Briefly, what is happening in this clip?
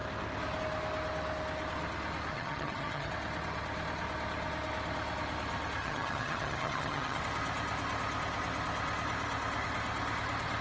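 David Brown 990 tractor's four-cylinder diesel engine idling steadily.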